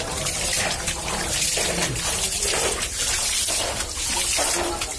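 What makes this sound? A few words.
water splashing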